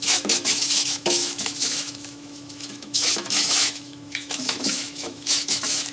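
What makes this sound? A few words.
detergent scrubbing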